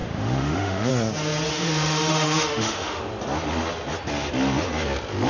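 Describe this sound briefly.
Two-stroke enduro dirt bike engines revving hard in repeated rising and falling bursts as the bikes claw up steep, rough climbs, with brief lulls between bursts.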